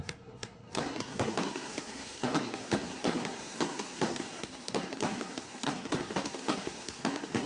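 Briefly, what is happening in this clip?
Aerial fireworks display: shells bursting with sharp cracks and bangs. A few scattered reports come first.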